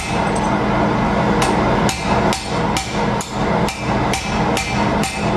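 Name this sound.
hammer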